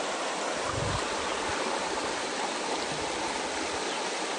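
Small stream running steadily over stones, an even rush of water, with a soft low thump about a second in.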